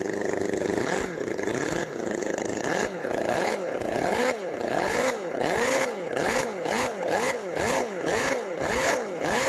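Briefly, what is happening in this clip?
Enjomor 36cc four-cylinder four-stroke model engine, freshly fitted with new connecting rod bushings, running at a steady idle.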